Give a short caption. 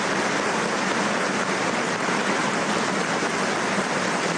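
A large crowd of deputies applauding in a long, unbroken ovation, steady in loudness throughout.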